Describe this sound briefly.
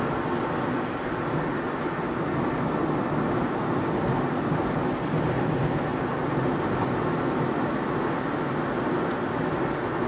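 Inside the cabin of a Volkswagen Up 1.0 with a three-cylinder petrol engine, driving.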